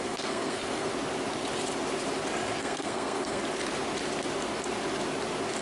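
A few faint, scattered clicks and taps of hands handling a mini fan's plastic rear cover and rotary switch, over a steady low hiss.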